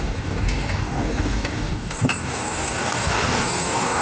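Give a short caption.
EV Fleet Condor all-electric pickup truck driving: a low rumble of tyres and body noise with a thin, steady high-pitched whine.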